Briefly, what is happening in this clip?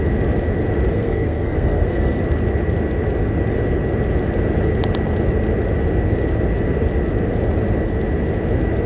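Steady highway road noise inside a moving car's cabin: tyre and engine rumble at cruising speed, with a thin steady high tone throughout and a couple of faint clicks.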